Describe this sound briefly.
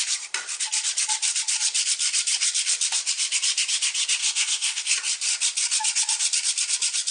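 Sandpaper rubbed by hand in fast back-and-forth strokes on the rusty steel frame of a loudspeaker, scrubbing off the rust: a scratchy hiss in spells, stopping briefly several times.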